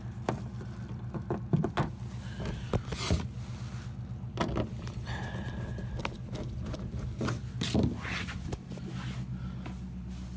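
Scattered knocks, bumps and rustles of a phone being carried and handled, over a steady low hum.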